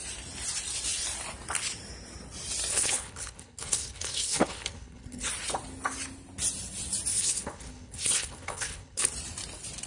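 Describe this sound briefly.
Sheets of printed paper and cardstock rustling and sliding against each other as they are leafed through by hand, in short irregular bursts.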